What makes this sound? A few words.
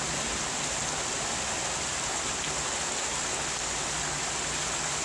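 rain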